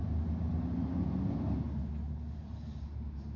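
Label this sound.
garbage truck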